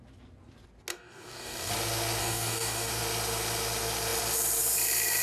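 A benchtop belt sander is switched on with a click about a second in and spins up to a steady motor hum. Near the end, a thin metal rod held in pliers is pressed against the belt, making a loud grinding hiss.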